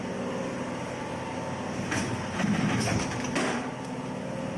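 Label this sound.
box stitching machine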